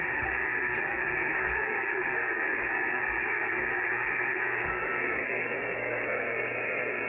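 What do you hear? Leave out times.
Shortwave receiver audio from an Icom IC-7600 tuned to the 20-metre band in upper sideband: steady band static and hiss through a narrow 2.4 kHz filter, so it sounds thin and cut off above the voice range.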